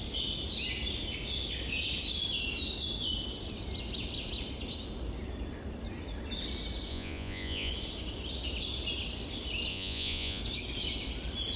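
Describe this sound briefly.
Chorus of many small birds chirping and twittering without a break, over a steady low background rumble.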